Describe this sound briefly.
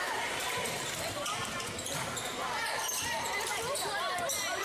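Crowd voices in a gymnasium during a basketball game, many people talking and calling out at once, with a basketball bouncing on the hardwood court.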